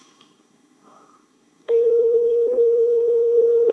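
Telephone ringback tone of an outgoing call that has not yet been answered, played through a mobile phone's speaker held up to the microphone: one steady ring of about two seconds starting about halfway in.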